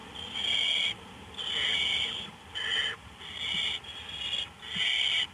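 Barn owl chicks giving their hissing, snore-like begging calls: a run of short rasping hisses, about one a second.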